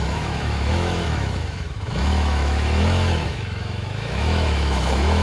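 Motorcycle engine revving hard under load in about four rising and falling surges as the bike powers up a steep, rocky off-road climb.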